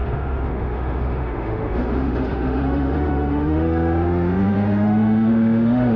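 Dirt bike engine under throttle, its pitch climbing steadily from about one and a half seconds in as the bike accelerates, then rising and falling quickly near the end.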